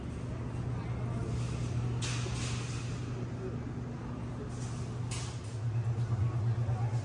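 A steady low machine hum that pulses quickly near the end, with two short bursts of hiss about two and five seconds in.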